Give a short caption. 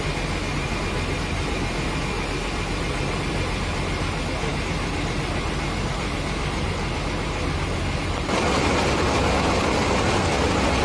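Steady hum of idling diesel coaches: first inside the coach cabin.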